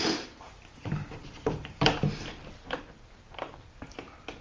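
Handling noise as a circular saw is picked up and set on the clamped wooden board before the cut: a short rustle at the start, then about eight light knocks and clunks of wood and plastic. The saw's motor is not running.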